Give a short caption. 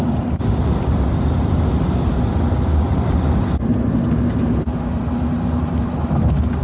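Road noise heard from inside a moving car: a steady low rumble of tyres and engine, with a faint hum that fades in and out.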